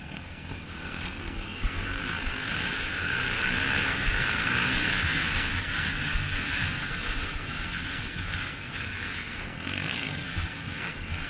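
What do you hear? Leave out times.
Off-road motorcycle engine running under way on a dirt trail, its revs rising and falling with the throttle, with wind rush over the bike-mounted microphone.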